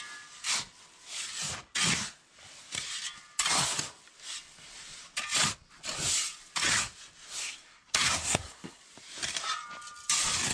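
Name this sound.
shovel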